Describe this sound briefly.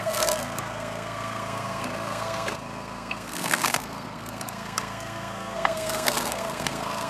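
Split-Fire 3490 log splitter's gas engine running steadily.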